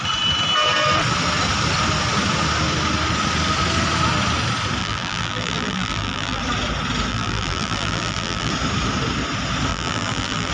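Steady rumble of heavy diesel vehicle engines and traffic, with a short horn about half a second in.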